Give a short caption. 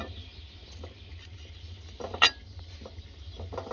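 Metal spoon scraping and clinking against an enamel pot and an aluminium pan as butter is scooped out and stirred while it melts, with a few sharp clinks over a steady low rumble.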